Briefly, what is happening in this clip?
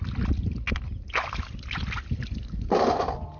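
Hands sloshing and splashing in shallow tide-pool water while feeling along the bottom for clams.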